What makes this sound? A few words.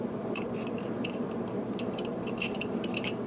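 model locomotive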